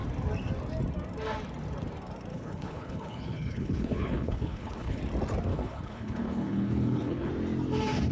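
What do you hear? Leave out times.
Outdoor crowd ambience: passers-by talking and calling out at various distances over a steady low rumble.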